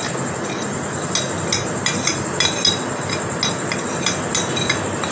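Light clinks and taps of a metal spoon and small spice bowls against a mixing bowl as ground spices are tipped in: a dozen or so quick, irregular clinks starting a little under one and a half seconds in, over a faint steady hiss.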